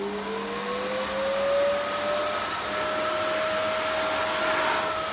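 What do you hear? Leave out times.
Cylinder vacuum cleaner switched on.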